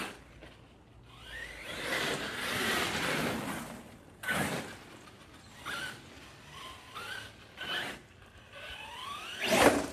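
HPI Savage XL Flux RC monster truck being driven hard on its new differential gears: its brushless motor whines up in short rising bursts, with tyre scuffing and a few sharp knocks, the loudest about nine and a half seconds in.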